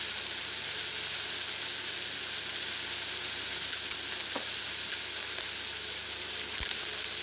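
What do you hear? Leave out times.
Shark DuoClean Lift-Away vacuum running over carpet and sucking up spilled granules and beads.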